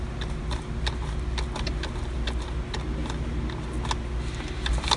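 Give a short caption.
Microfiber cloth scrubbing the plastic steering-wheel control buttons of a Mercedes-Benz R500: rubbing with quick, irregular clicks like typing, over a steady low hum.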